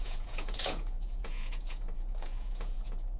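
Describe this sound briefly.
A cardboard Panini Signatures trading-card box being opened and handled: scattered light clicks and scrapes of the lid and card stock, over a steady low hum.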